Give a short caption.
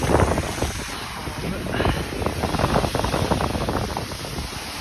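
Wind buffeting the microphone in irregular gusts, over traffic on a snowy road.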